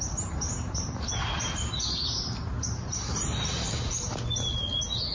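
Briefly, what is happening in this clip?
Small birds chirping, with many short, high calls overlapping throughout, over a steady low rumble. A single sharp click comes late on.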